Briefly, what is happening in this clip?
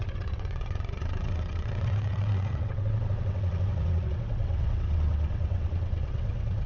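UTB 445 tractor's diesel engine running at idle with a steady, rapid beat of firing pulses.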